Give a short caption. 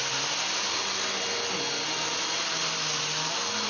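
Bagless upright vacuum cleaner switched on.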